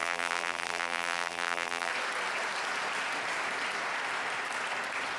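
Spectators applauding steadily, easing slightly near the end.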